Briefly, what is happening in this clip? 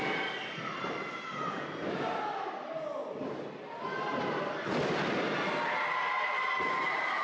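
Wrestlers' bodies landing on the wrestling ring mat with heavy thuds, echoing in a large hall.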